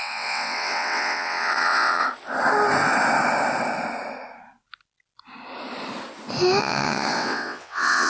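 A woman's slow, deep breaths recorded close up on a binaural dummy-head microphone: about four long breaths in a row, with a faint voiced sigh in two of them.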